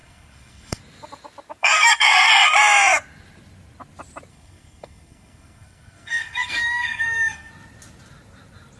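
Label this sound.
rooster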